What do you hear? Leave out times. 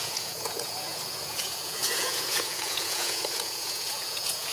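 Steady high-pitched insect drone, with scattered short rustles and scrapes in dry leaves and soil as a young monkey paws at a toad.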